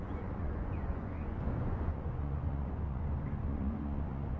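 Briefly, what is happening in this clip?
Steady outdoor background noise of distant road traffic, heaviest in the low end. It changes level abruptly a few times where the recording is spliced.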